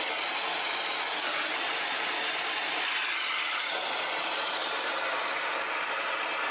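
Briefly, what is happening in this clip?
Hand-held gas blowtorch running with a steady hiss, its flame playing over a wooden handle to char it.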